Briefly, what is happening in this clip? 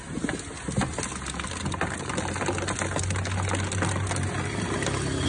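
Plastic storage tub being unclipped and its lid lifted off.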